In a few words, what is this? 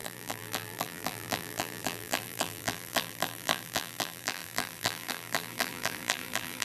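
tool strikes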